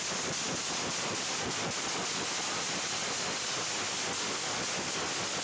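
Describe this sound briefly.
A troupe of drummers beating large steel-shelled barrel drums with sticks in a dense, unbroken rhythm, loud and close, the strokes running together into a wall of sound.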